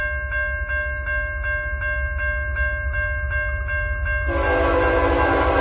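Level-crossing warning bell ringing at about three strokes a second. About two-thirds of the way in, the horn of the approaching train's lead locomotive, the CN Dash 8 cowl unit, starts one long blast for the crossing and is still sounding at the end.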